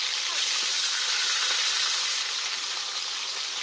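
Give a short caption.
Pieces of sea fish frying in hot oil in a steel wok, a steady sizzle that eases slightly over time.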